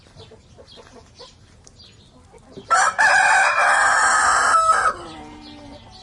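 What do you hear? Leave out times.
Domestic chickens clucking in rapid runs that build to loud squawks, over and over.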